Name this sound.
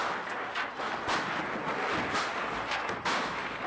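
bangs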